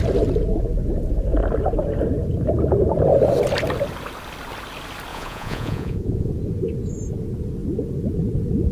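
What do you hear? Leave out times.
Muffled underwater sound of moving water, deep and dull with no high end.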